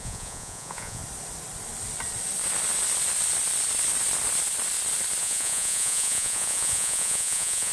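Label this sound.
hiss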